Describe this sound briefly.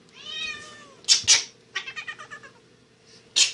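A cat meowing and yowling several times in a row. Its wavering cries alternate with short, harsh noisy bursts.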